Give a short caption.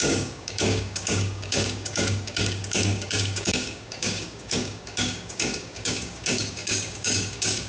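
Homemade wooden pendulum escapement, driven by a tape-measure spring motor, ticking in a fast, steady rhythm as the pendulum swings. It runs at this fast pace because the tape-measure spring pushes it with too much force.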